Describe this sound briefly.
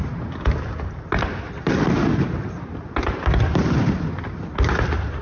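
Aerial firework shells bursting in a continuous display.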